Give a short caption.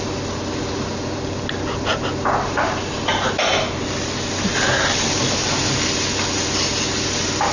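A run of light knocks and clicks.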